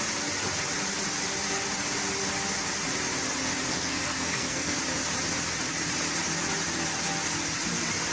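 Touchless automatic car-wash gantry spraying high-pressure water over a car: a steady, even hiss of water jets and mist.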